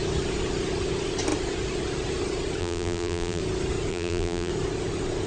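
Small 3/4-horsepower electric air compressor running steadily in the background, a constant hum, while it supplies air at low pressure into a leaking pool plumbing line. A single faint click about one and a half seconds in.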